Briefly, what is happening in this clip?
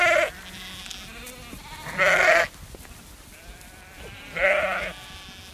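Several sheep bleating on and off, each bleat a quavering call.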